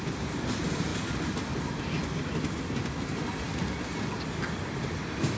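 Freight train's coil cars and tank cars rolling past: a steady rumble of steel wheels on rail with occasional clacks over the joints, two louder ones near the end.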